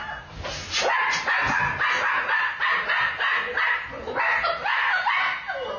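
Dachshund puppy barking in a rapid string of high-pitched yaps, about three a second.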